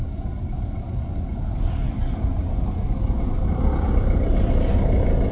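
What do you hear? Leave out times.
A motor vehicle's engine drawing near.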